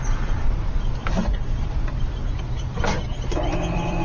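Handbrake lever clicks twice over a steady low hum, then, about a second before the end, the electric parking brake's caliper motors (Audi A3 / VW Tiguan EPB calipers) whine for about a second as the brake applies.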